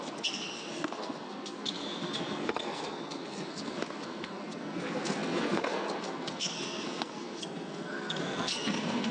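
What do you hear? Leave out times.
Indoor hard-court tennis play: the ball struck by rackets and bouncing on the court, with short high sneaker squeaks, over the steady noise of a crowd in a large hall.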